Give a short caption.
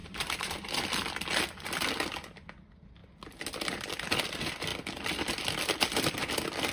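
Plastic instant-noodle wrapper crinkling as it is handled, turned over and opened, in stretches of crackling broken by short pauses.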